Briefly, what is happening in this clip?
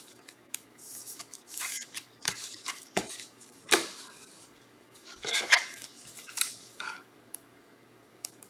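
Trading-card packs being opened and handled.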